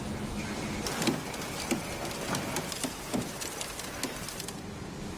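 Boat engine running with a steady low hum, with a run of knocks and clicks through the middle.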